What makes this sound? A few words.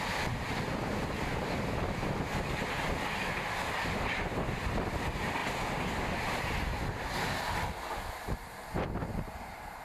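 train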